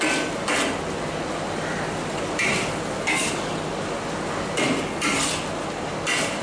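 Metal spatula scraping and knocking against an aluminium wok while stir-frying vegetables, in short strokes that come in rough pairs, about four pairs in all. A steady hiss runs underneath.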